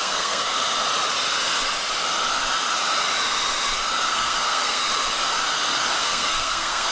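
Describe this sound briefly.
Handheld hair dryer running steadily, blowing air over wet watercolour paper to dry it.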